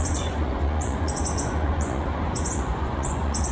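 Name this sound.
bird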